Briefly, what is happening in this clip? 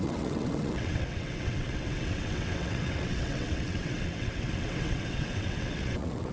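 EH-101 Merlin helicopter's turbine engines and rotor, heard loud and steady from the open cabin door during a hoist, with a steady high whine over the rushing noise. The sound changes abruptly several times, as if between clips.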